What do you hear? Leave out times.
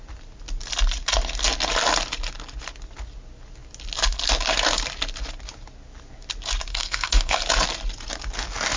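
Foil trading-card pack wrappers being torn open and crinkled.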